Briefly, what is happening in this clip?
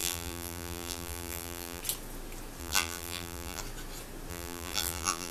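Metal fork clinking and scraping against a ceramic plate while cutting griddle cakes: a scatter of short, sharp clicks.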